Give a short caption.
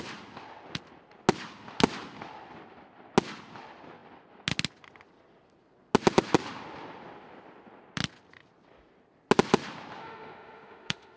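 A 49-shot, 1.2-inch consumer firework cake firing shot after shot.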